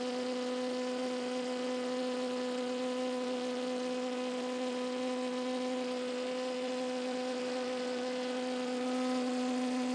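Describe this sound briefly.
Homemade Chinese-type valveless pulse jet engine running on propane.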